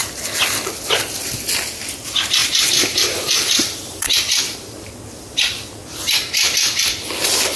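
Footsteps through forest undergrowth: leaves and stems swishing and crackling in quick, uneven strokes, several a second, with a short pause just before the middle.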